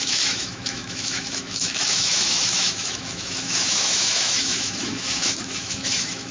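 Clear plastic wrap being pulled off a leather handbag strap and crumpled by hand: irregular crinkling and rustling.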